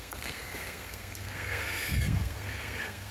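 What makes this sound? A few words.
ambience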